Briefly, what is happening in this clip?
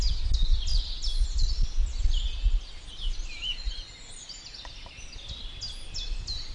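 Songbirds chirping and trilling continuously.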